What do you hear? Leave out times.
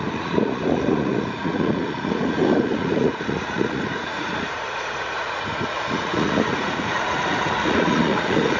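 Kubota M6040SU tractor's four-cylinder diesel engine working hard under load as it pulls a disc plough through the soil.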